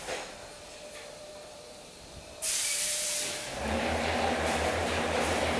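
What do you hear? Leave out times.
Block-factory machinery running with a low drone and an even pulsing beat.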